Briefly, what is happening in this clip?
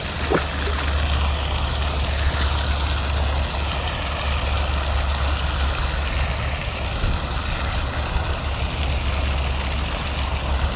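A steady low rumble and hiss of wind buffeting the microphone, swelling and easing at times.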